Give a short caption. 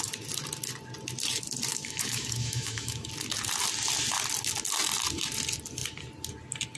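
A crunchy cinnamon crumb pastry in a paper cupcake liner being squeezed and torn in half by hand: crisp crackling of the crumbly top and crinkling of the paper liner.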